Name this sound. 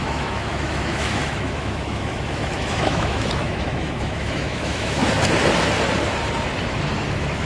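ocean waves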